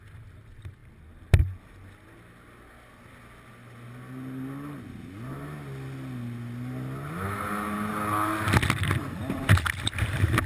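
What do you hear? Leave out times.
Kawasaki 750SX stand-up jet ski's two-stroke engine revving up and down as the ski turns and spins, with water spraying and slapping against the hull.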